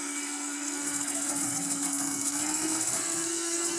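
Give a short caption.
Electric hand mixer running steadily as its beaters whip egg whites and powdered sugar toward a creamy meringue, with a few clicks.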